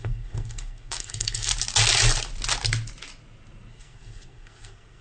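Hockey card pack wrapper torn open and crinkled by hand: a burst of tearing and crinkling that lasts about two seconds and peaks halfway through, with a few light taps of cards before it.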